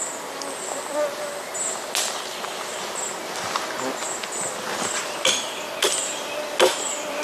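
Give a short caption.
Axe blows on wood.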